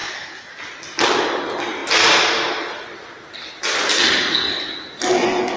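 Floorball play: plastic sticks striking the hollow plastic ball and the ball hitting the boards or goal frame, five sharp clacks echoing in a sports hall, the loudest about two seconds in.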